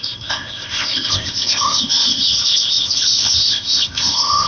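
Steady, high-pitched chirping of birds in the background, with two short whistled calls, one about two seconds in and one near the end, and a few sharp clicks.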